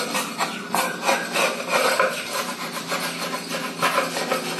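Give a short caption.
Wood chisel scraping cured, sponge-like joint paste squeeze-out off a wooden panel in repeated strokes. The dry foamed paste comes away easily in strips, showing it has fully cured.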